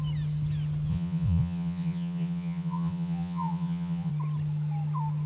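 Birds calling: a series of short, hooked call notes repeated every second or so, with thin higher chirps from other birds over them, against a steady low hum.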